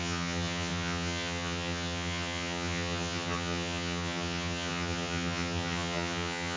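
Steady, even background noise with a low hum underneath, with no distinct events.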